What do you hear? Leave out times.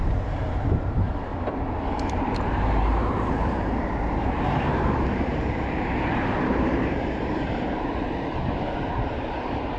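Wind rushing over the microphone of a camera carried on a moving mountain bike, with steady tyre noise from the asphalt underneath. The rumble and rush stay constant throughout.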